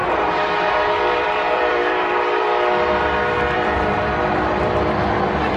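Stadium horn sounding one long, steady multi-note blast like a train horn, over crowd noise, to mark a touchdown.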